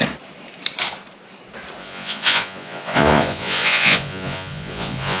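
Several sharp clicks and a stretch of rustling, scraping handling noise, the sounds of cables, connectors and hand tools being worked at a socket.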